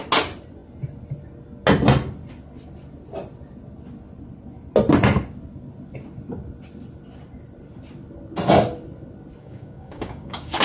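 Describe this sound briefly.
Pot lids and cookware clinking and knocking at the stovetop, with a glass pot lid set onto a pot: a handful of separate sharp clatters with quieter knocks between them.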